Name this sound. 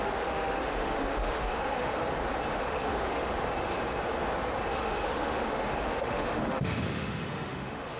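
machine hum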